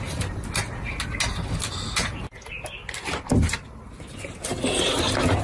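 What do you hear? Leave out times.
Clicks, taps and knocks from a vintage Technics SU-7700 amplifier's circuit board and chassis being handled on a workbench.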